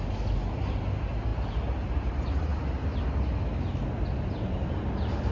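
Outdoor ambience while walking: a steady low rumble under a haze of noise, with faint short descending bird chirps about once a second.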